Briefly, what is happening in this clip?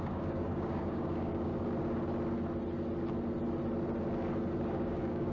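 Propeller fighter plane's piston engine droning loudly and steadily in flight during aerobatic test manoeuvres.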